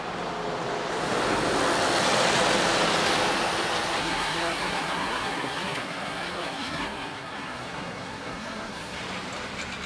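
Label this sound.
truck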